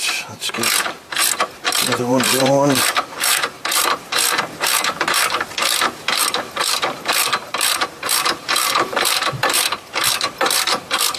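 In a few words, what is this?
ratchet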